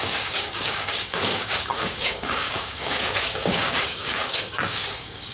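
Hands kneading damp bulgur mixed with tomato and pepper paste in a plastic bowl: irregular soft squishing, rustling strokes, dying down near the end.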